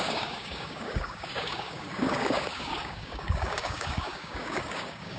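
Shallow sea water washing at the shoreline, with wind knocking on the microphone now and then.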